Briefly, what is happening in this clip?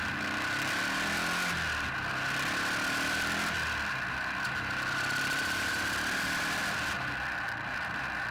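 Yamaha XT225's single-cylinder four-stroke engine running at road speed, its pitch climbing and dropping in steps through gear changes, under loud wind rush on a camera mounted by the front wheel.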